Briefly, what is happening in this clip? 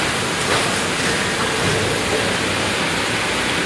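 Steady hiss of workshop background noise.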